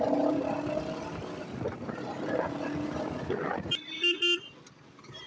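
Riding a Royal Enfield Hunter 350 in city traffic: the single-cylinder engine running under steady road and wind noise, with two short horn beeps in quick succession about three and a half seconds in.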